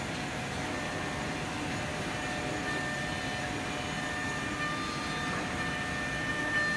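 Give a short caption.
High-speed ten-head CNC mortising machine running, its spindles cutting mortises in wooden frame parts.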